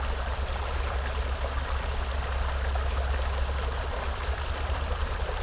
Birkdale St, Los Angeles, CA, USA - Taylor Yard Bridge Construction
Recording captured along the west bank of the LA River as construction of the Taylor Yard Bridge begins for the morning.
Los Angeles County, California, United States of America